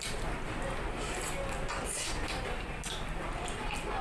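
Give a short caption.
Mouth sounds of eating rice and eggplant omelette by hand: wet chewing and lip smacking, with many short sharp clicks at irregular intervals and a few louder smacks.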